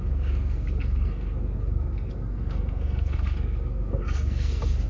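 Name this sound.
car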